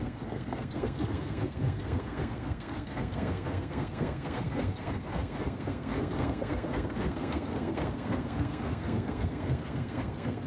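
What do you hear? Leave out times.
Jaw crusher running and crushing quarry rock: a continuous heavy mechanical clatter with a dense stream of cracks and grinding as stones break between the jaw plates.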